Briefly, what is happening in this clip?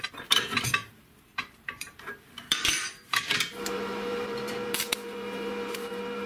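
Metal clinks and knocks.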